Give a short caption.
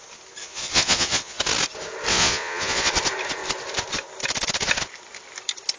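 A sheet of sandpaper rubbed by hand over a birch plywood tabletop: light sanding between coats of finish.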